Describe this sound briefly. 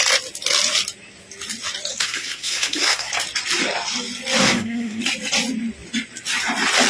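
Denim fabric rustling and rubbing as a kurti is unfolded and handled close to the microphone, in several short bursts.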